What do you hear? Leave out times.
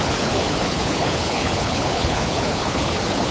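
Steady rush of falling water from a waterfall.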